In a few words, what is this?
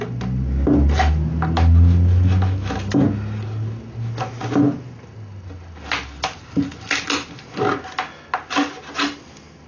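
mould wedges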